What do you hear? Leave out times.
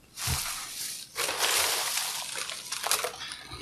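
Red crinkle-cut shredded packing fill rustling and crackling as it is pulled out of a cardboard box in handfuls and dug through, in three spells with short pauses between.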